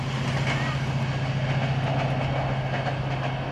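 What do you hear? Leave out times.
Diesel-hauled passenger train running past close by, its coach wheels clicking over the rail joints, over a steady low drone.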